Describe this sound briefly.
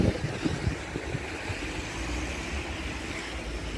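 Steady outdoor street noise in the rain: vehicle sound and rain on wet pavement, with a few faint knocks.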